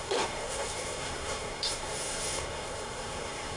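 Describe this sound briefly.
Sparse kitchen handling noises as a plastic spice packet is handled over a steel mixing bowl of flour: a few short clicks and knocks.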